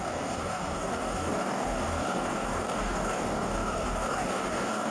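Vehicle engine running steadily while driving along a rough, potholed road, getting louder about one and a half seconds in.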